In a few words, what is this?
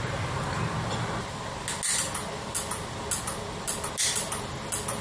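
wire connectors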